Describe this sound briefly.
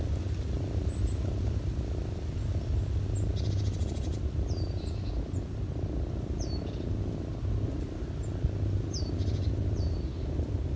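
Ginger cat purring steadily up close while being scratched under the chin.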